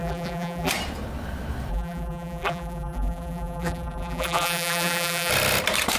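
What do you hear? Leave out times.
Juki LK-1900 computer-controlled industrial bartacking machine stitching a 42-stitch bartack through heavy nylon webbing.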